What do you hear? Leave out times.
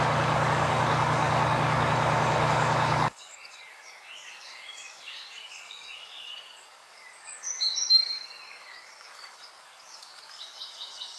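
Vehicle engine running in three stretches that start and stop abruptly, with birds chirping in the quiet gaps between them.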